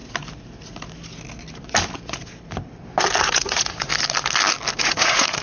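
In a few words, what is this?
wrapper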